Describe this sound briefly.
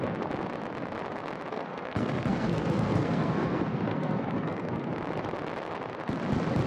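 Aerial fireworks display: a dense, unbroken barrage of shell bursts and crackle.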